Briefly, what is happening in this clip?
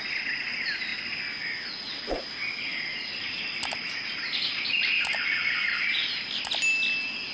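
Small birds chirping and twittering in a busy background chorus.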